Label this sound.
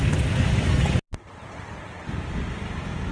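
street ambience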